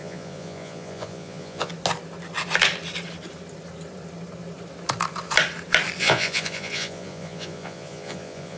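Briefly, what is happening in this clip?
Chef's knife slicing a green bell pepper on a wooden cutting board: a few sharp, irregularly spaced knocks as the blade hits the board, with quieter cutting and scraping between them.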